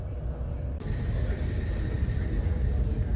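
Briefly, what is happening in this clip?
Storm-force wind on a ferry at sea: a heavy, steady low rumble with no distinct events.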